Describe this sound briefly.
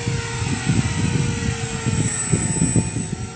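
Walkera V450 D03 electric flybarless RC helicopter flying: a steady whine of its brushless motor and rotors, sweeping as it passes to and fro.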